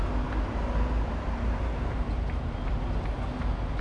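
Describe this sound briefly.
Steady road traffic, buses and cars passing on an adjacent road, with a heavy low rumble.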